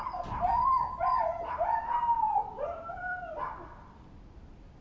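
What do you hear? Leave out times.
A dog whining and yelping.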